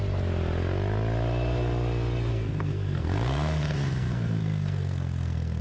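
Enduro dirt bike engine revving under changing throttle. The pitch drops and climbs again near the start, then drops sharply and picks up quickly about three seconds in, before settling to a steadier note.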